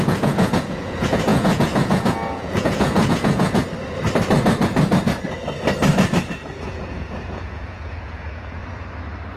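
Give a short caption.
Amtrak Silver Star passenger train passing close by: a low diesel locomotive rumble as it arrives.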